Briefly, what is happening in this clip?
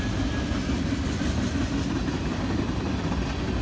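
A freight train passing close by, its cars rolling steadily along the rails in a continuous loud rumble.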